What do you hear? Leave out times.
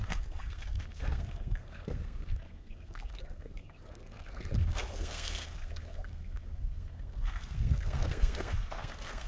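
Shallow water splashing and sloshing around a person's legs as he wades, in irregular swells, over a steady low rumble.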